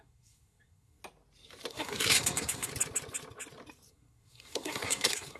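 Walk-behind lawn mower's small engine, primed with gasoline sprayed into the carburetor, is pull-started: it fires and runs raggedly for about two seconds, fades and dies, then fires briefly once more near the end. This is not the most confident start, a start that lives only on the sprayed fuel, which the owner takes to point to a clogged carburetor main jet or water in the fuel bowl.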